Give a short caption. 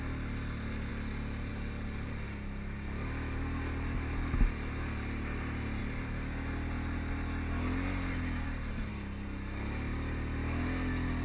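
Kawasaki Brute Force ATV engine running steadily as the quad rides through snow.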